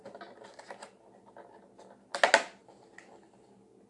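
A clear plastic takeout clamshell being handled and opened, ticking and clicking, with one loud plastic crackle about halfway through.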